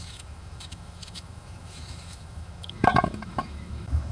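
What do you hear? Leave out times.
Small knife peeling a raw potato, with faint short scraping strokes of the blade on the skin.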